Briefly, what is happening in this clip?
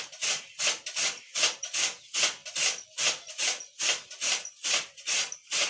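Hand-cranked chaff cutter chopping green fodder.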